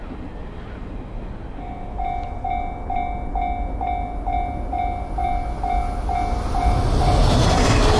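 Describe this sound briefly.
A freight train hauled by an electric locomotive rolls through a level crossing.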